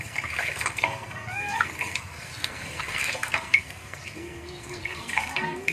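Water splashing and trickling into a steel basin as a baby macaque is washed by hand, with water poured over its head. A few faint high squeaky calls come through about one and a half seconds in and again near the end.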